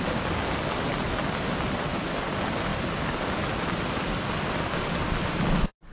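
Steady heavy rain falling, a constant hiss that swells slightly and then cuts off suddenly near the end.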